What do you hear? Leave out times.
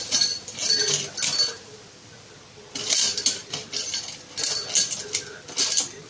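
Small metal bell jingling as a budgerigar pecks and tugs at it.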